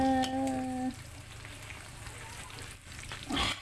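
Chopped meat sizzling in a large wok over a wood fire while a metal ladle stirs and scrapes against the pan, with a louder scrape about three and a half seconds in. A person's voice holds one long, steady note for the first second.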